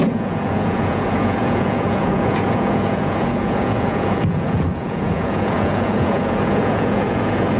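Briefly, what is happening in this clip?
Steady, loud machine noise, like a running engine, with a thin steady whine throughout.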